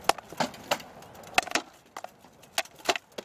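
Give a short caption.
Rattan swords striking shields and armour in a close exchange of blows.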